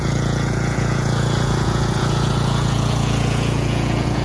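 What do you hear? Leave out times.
Cub Cadet XT1 riding lawn mower's engine running steadily as the tractor drives over grass.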